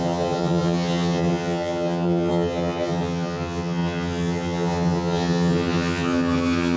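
Several front-wheel-drive autocross cars racing on a dirt track, their engines revving together, pitches rising and falling as they accelerate and lift off. Near the end one engine holds a steady note and then drops.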